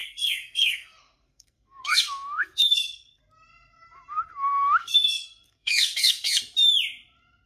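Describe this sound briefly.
Pet Alexandrine and Indian ringneck parakeets calling: loud, repeated bursts of rapid shrill notes, each dropping in pitch, mixed with a few rising whistles.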